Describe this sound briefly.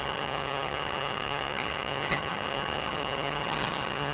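Production-line machinery in a meat-packing plant running steadily: conveyors and a packaging machine make a continuous mechanical noise with a steady whine in it, and scattered clicks and clacks.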